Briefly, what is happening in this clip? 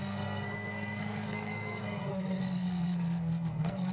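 Race car engine heard from inside the cockpit, running hard through a lap: the engine note climbs under acceleration and drops in steps with gear changes several times.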